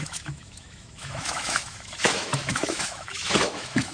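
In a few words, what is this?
water splashing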